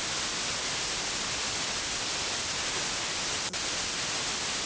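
Loud, steady static hiss like white noise, with a brief dip about three and a half seconds in.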